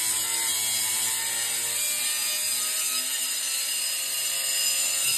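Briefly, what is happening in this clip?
Angle grinder cutting into the steel shell of a small compressor, its motor whining with a pitch that sags and recovers under load over a hiss of abrasive on metal.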